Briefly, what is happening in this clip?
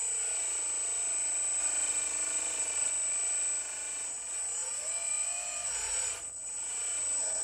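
Electric hydraulic pump of a 1:14 Double E E116 RC skid steer loader whining steadily as the bucket and lift arms are worked.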